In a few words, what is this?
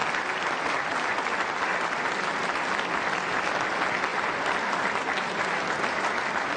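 applause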